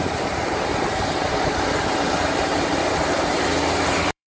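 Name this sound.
combine harvester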